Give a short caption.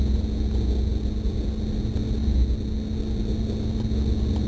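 Fendt combine harvester running steadily while cutting, heard from inside the cab: a constant low drone with a steady hum and a faint high whine.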